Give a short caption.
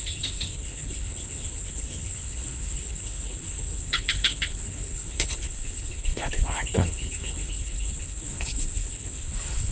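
Steady high-pitched insect drone, with short pulsed chirping trills now and then, over a low rumble.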